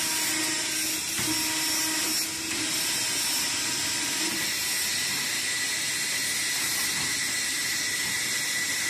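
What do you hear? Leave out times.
An aluminium ladder riveting machine running: a loud, steady motor noise with a whine that comes and goes, and a couple of brief knocks.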